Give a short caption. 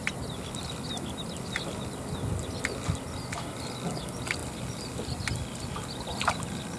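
Underwater harbour ambience: a low rumble with faint scattered crackling clicks and a few sharper ticks.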